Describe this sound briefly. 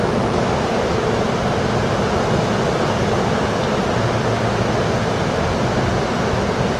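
Steady rush of ocean surf, waves breaking and washing in without let-up.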